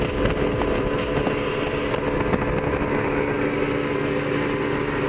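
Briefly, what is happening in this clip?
A 22-foot Hydra-Sports boat running at speed: the outboard engine's steady hum over rushing water.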